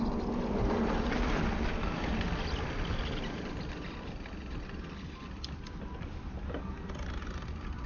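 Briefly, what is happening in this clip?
A bicycle being ridden along a paved path: steady wind and tyre rumble on the microphone, with a few sharp clicks and rattles from the bike over bumps.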